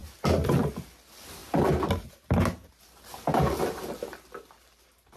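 Four knocks and thumps from items being handled and set down, as used-up product containers are put away and the next is searched out.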